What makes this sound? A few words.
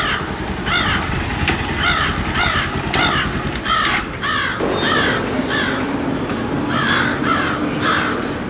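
crow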